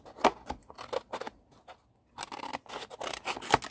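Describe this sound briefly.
Scissors snipping through kraft card packaging backing to cut out a sticker.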